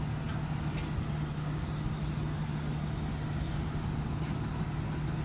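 Passenger coaches rolling slowly past during shunting over the steady low drone of a diesel locomotive engine, with a few sharp clicks from the wheels, the last one near the end louder.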